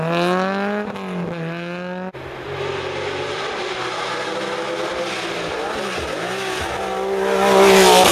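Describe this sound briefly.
Historic rally cars at full throttle on a tarmac stage, several in turn, with the sound changing abruptly from one to the next. Each engine revs up and drops back through gear changes and lifts.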